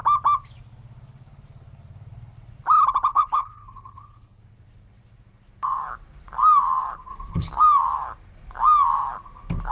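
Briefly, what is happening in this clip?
Zebra dove (perkutut) singing.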